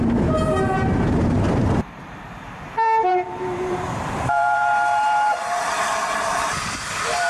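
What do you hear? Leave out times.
Train horns sounding in long, steady chords of several notes, with short toots and stretches of train rumble and hiss between them.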